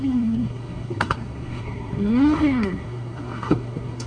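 A short low murmur, a sharp click about a second in, then one drawn-out vocal sound that rises and falls in pitch, over a steady low hum.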